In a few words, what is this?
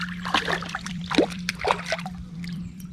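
water splashing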